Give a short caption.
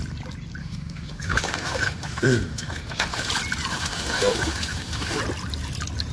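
Shallow seawater splashing and trickling as a large sailfish is handled and moved through ankle-deep water by wading hands and feet.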